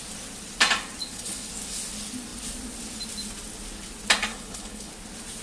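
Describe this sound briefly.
Egg-crepe batter and raw eggs sizzling steadily on a hot flat-top griddle while a metal scraper spreads them.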